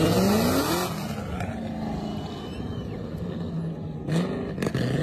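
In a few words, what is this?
buggy engine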